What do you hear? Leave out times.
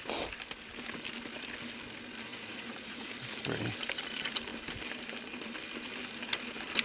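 Mountain bike rolling over a rocky dirt trail: scattered clicks and rattles from the bike and tyres on loose stones.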